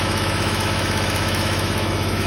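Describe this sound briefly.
John Deere compact tractor engine idling steadily.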